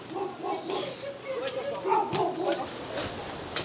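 A dog barking in a quick run of short yaps, with a few sharp clicks mixed in.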